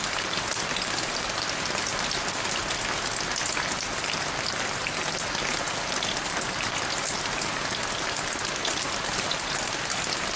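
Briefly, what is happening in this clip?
Steady gentle rain falling: an even hiss with many small, sharp drop ticks scattered through it.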